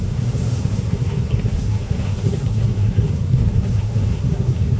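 A steady low rumble with no clear beat or pitch.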